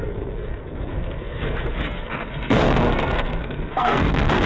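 Steady road and engine rumble of a moving car heard from inside, then two loud bursts of harsh noise, each about a second long, about three and four seconds in.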